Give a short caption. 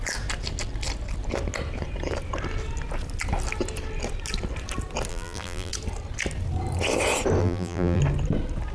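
Close-up chewing and mouth sounds of a person eating rice and kadhi with her fingers: many small irregular clicks with occasional crunches.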